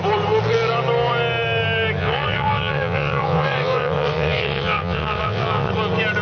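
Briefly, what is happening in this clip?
Several race cars on a dirt track with their engines revving hard.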